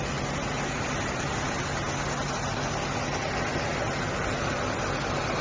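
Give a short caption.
Diesel engine of a portable sand dredger running steadily, a constant low hum under a continuous rushing hiss of sand-and-water slurry.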